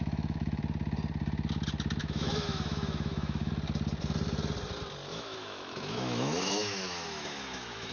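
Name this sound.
motorcycle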